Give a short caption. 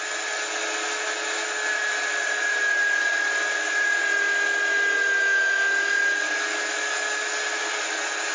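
Drill press motor running steadily with a constant whine while the bit bores into a plywood block.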